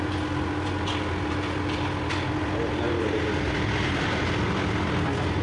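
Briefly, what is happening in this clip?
A few sharp metallic clicks from hand tools working on a motorcycle, over a steady background hum.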